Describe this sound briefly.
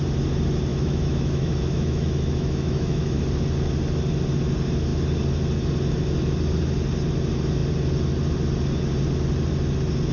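Helicopter in flight heard from inside the cabin: a loud, unchanging drone of engine and rotors with a strong low hum.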